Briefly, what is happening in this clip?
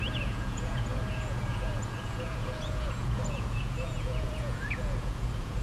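Birds chirping and calling over a steady low hum.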